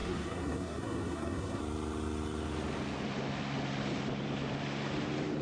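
Longtail boat's engine running steadily under way, a steady droning hum over the rush of water and wind past the hull. The engine note fades a little around the middle and grows strong again near the end.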